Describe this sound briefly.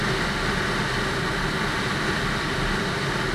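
Lexmoto ZSX-F 125 cc motorcycle being ridden at a steady speed, its engine running evenly with no change in revs.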